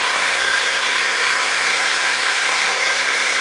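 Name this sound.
power drill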